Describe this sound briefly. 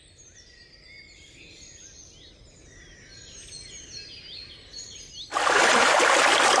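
Birds chirping and twittering, fading in from silence over a faint low rumble.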